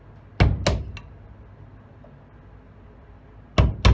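Small hammer striking a small chisel against a knife's resin handle clamped in a metal bench vise, chipping the handle off: two sharp taps and a lighter one about half a second in, then another sharp tap near the end.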